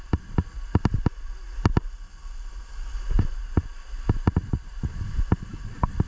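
Irregular sharp clicks and knocks, two or three a second, over a steady low rumble.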